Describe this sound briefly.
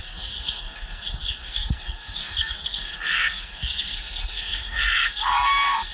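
Birds chirping and calling, among them chickens: many faint quick chirps throughout.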